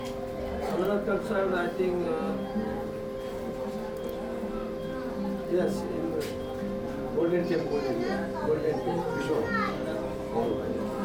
varanasi: internet cafe - at the mona lisa cafe
a recording of the mona lisa cafe on the bengali tola - varanasi, march 2008
uttar pradesh, india